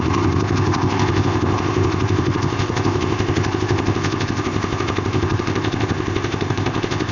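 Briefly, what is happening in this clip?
Engine of a drum concrete mixer running steadily, a continuous even engine note with no breaks.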